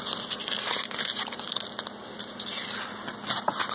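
Paper rustling with soft clicks as the pages of a picture book are handled and turned.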